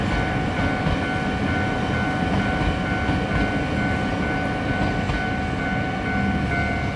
Gengsheng Rd., Yuli Township - In the railway level crossing
In the railway level crossing, Train traveling through
Zoom H2n MS +XY